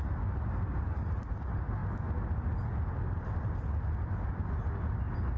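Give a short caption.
Loud, steady rumble of wind buffeting the microphone, fluttering in level without a break.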